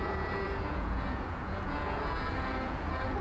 Hamm Westen, Germany - Elke Peters Ständchen
… Elke Peters stands on her balcony, plays accordion and sings… the sounds bounce of from the walls between the houses… travelling through the yards… also to the neighbor whose birthday is to be celebrated…